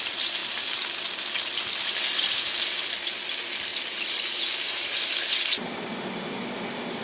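Chicken wings deep-frying in a skillet of hot oil: a dense, steady sizzle full of small crackles. About five seconds in it cuts off suddenly to the steady hum of an air fryer's fan running.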